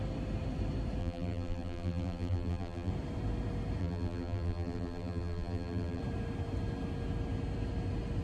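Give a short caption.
Helicopter running.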